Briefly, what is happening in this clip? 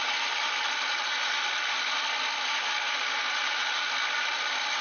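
Bench grinder's spinning wire wheel brushing rust off the steel faces of a four-way wood rasp, a loud, steady scratchy hiss.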